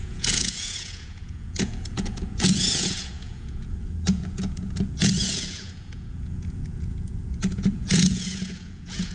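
A power ratchet spinning the flange nuts off the front crankshaft seal housing of a Cummins ISL engine, run in about five short bursts with sharp clicks between them. A steady low hum runs underneath.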